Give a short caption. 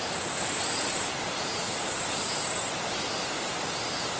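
Insects singing in dense vegetation.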